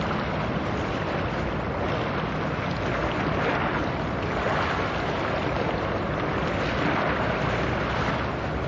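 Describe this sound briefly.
A ship's engine drones low and steady.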